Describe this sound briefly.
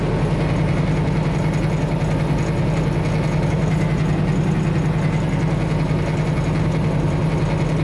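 Semi truck's diesel engine and road noise inside the cab while cruising on the highway: a steady, unbroken low drone.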